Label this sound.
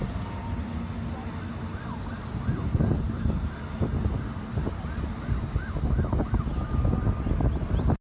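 siren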